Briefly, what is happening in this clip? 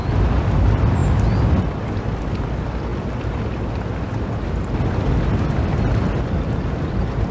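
Steady rain falling, heard as an even hiss over a low rumble.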